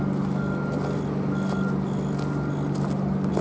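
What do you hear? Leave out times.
Diesel locomotive engine running in a steady low drone.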